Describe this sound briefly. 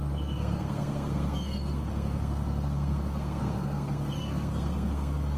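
Fishing boat's engine running with a steady drone, over rushing wake water, while gulls give many short, high cries above it.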